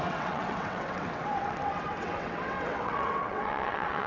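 Kendo players' kiai shouts, several short high calls in a row during the face-off, over a steady murmur of voices in a large hall.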